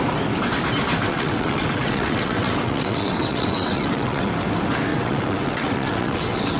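Outdoor ambience: a steady low rumble and hiss, with short high bird chirps a few times (twice around the middle and once near the end) and scattered faint ticks.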